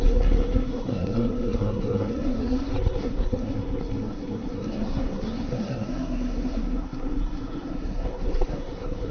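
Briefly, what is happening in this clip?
Ship's crane machinery running under load, heard from up in the crane.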